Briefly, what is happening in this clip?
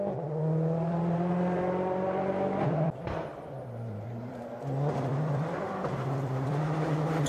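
Rally cars' engines revving hard as the cars accelerate past, the pitch climbing through each gear and dropping at each gear change.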